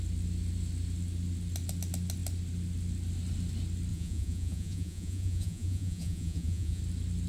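A quick run of about six computer keyboard clicks about one and a half seconds in, over a steady low hum.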